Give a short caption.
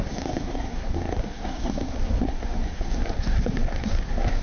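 Kitten purring steadily.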